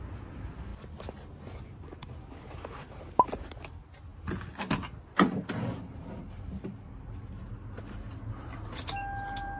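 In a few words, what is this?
truck engine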